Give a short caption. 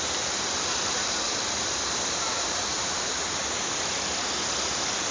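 Steady rushing of a mountain stream, heard as an even hiss of water.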